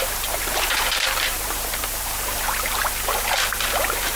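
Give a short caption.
Water splashing and gurgling along the hull of a Westerly Centaur sailing yacht under way.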